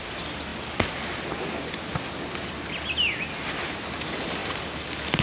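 Two sharp snaps as green plant stalks are picked by hand from the ground, a small one about half a second in and a louder one near the end, over faint outdoor quiet.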